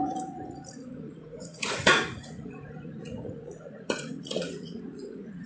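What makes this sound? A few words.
metal bowl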